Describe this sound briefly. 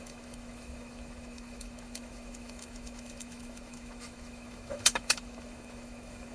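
Small screws being taken out of a camera lens with a precision screwdriver.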